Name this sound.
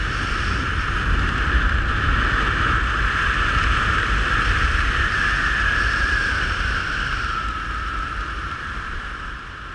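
wind noise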